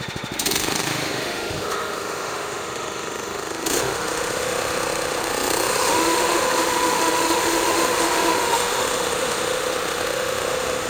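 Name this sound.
lawn mower engine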